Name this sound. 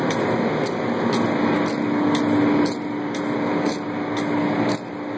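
footsteps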